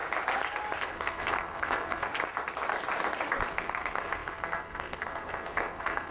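A hall full of schoolchildren applauding, dense steady clapping, heard on an old VHS tape recording.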